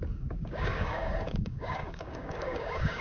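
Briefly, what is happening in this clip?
A steady low rumble with scattered clicks and rustles as a fishing rod and line are handled close to a body-worn camera.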